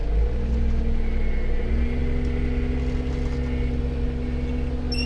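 Engine of a farm spray rig heard from inside its cab as it moves off: the engine note steps up in pitch about half a second in and again about two seconds in, then holds steady.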